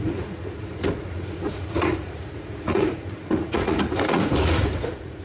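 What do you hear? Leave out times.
CNY computerized embroidery machine stitching, freshly fitted with a new needle-bar bracket.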